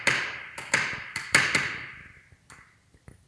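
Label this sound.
knocking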